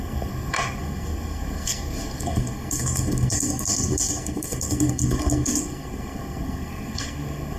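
Typing on a keyboard: a single key click about half a second in, then a quick run of key clicks from about two and a half to five and a half seconds in.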